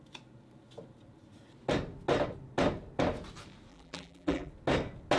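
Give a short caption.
Mallet tapping glued pallet-wood panel pieces together to seat them on fluted dowel pins.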